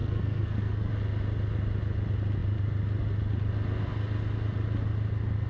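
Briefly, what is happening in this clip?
Honda Rebel 500's parallel-twin engine running steadily at a low, even pace as the motorcycle rolls slowly downhill.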